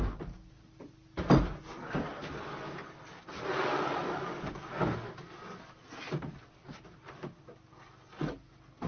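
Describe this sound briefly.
Homemade plywood table saw cabinet being tipped over on a workbench.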